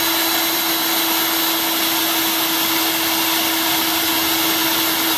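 Cordless drill boring a hole through a metal stringer, its motor running at a steady speed with a steady whine, then stopping abruptly near the end.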